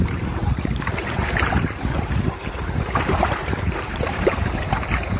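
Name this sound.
gold pan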